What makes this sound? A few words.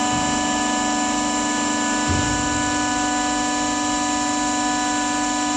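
hot press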